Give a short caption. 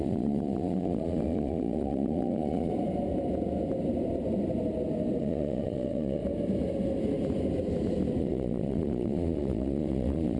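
Brussels metro train pulling into an underground station: a loud rumble with a whine that falls steadily in pitch as it brakes.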